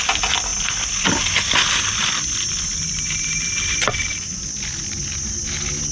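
Thin plastic bags rustling and crinkling as fingers pick at a knotted bag neck, in scattered small crackles with one sharper click about four seconds in.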